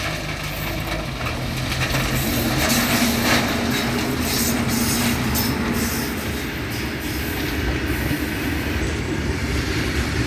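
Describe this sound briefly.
Diesel engines of a tractor and a backhoe loader running.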